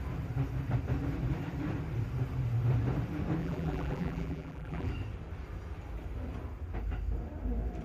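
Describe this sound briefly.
Kintetsu train running, heard from inside on the front deck behind the driver: a steady rumble of wheels on rail.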